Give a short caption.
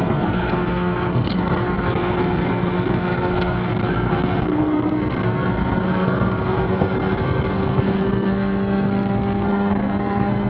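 Spec Miata race car's four-cylinder engine at full throttle, heard from inside the cockpit.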